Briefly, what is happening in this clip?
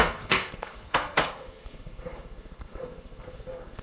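Disposable lighter being flicked.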